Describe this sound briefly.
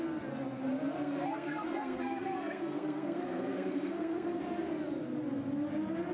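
Several speedway sidecar racing engines running hard around the track, their notes rising and falling continually as they rev and back off through the turns and pass by.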